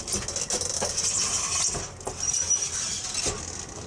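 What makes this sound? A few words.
train wheels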